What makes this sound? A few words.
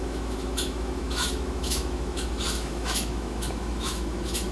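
camera handling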